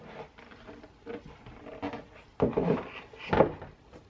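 Rigid cardboard presentation box being opened by hand: the lid rubs and slides off the base with small clicks, and two louder knocks about two and a half and three and a half seconds in as the lid is handled and set down on the desk.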